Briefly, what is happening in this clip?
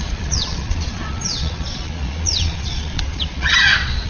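Asian small-clawed otters chirping.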